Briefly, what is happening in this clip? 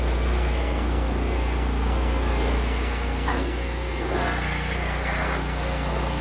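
Pressure washer running steadily, its wand spraying water onto a car's bodywork: a constant low motor hum under the hiss of the spray.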